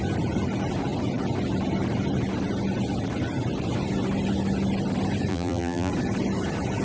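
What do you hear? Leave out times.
Hong Kong MTR Light Rail car running slowly past at close range on the terminus turning track: a steady low rumble with a hum that swells and fades.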